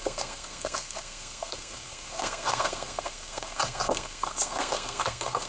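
A cardboard trading-card booster box being handled and its lid opened: faint, scattered taps and light rustles, coming more often and a little louder from about two seconds in.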